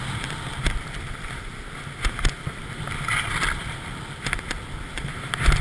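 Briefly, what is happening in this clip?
Skis sliding and turning through powder snow on a downhill run: a continuous hiss with a swish at each turn.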